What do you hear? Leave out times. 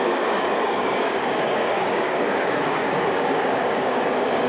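Tokyu 3000 series electric train running into an underground station and slowing: a steady, loud rolling and wheel clatter, with the thin electric whine of its Hitachi IGBT-VVVF inverter braking.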